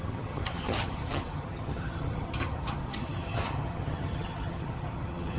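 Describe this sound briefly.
Handling noise of a foam turn-in box and foil pan: a few sharp clicks.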